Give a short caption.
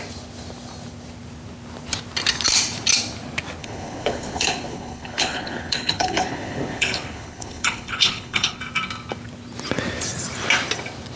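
Wrench clinking and knocking on the lathe's motor mounting nuts and studs: irregular metal-on-metal clicks and scrapes, bunched into spells with quiet pauses between.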